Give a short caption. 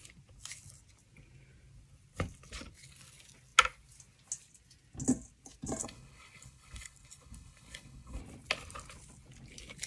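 A spoon scraping and scooping solid coconut oil out of a plastic tub, a faint crunchy scraping broken by scattered sharp knocks and clinks as the spoon and lumps meet the tub and a stainless-steel mixing bowl.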